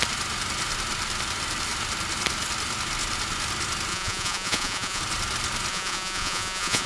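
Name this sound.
machine drone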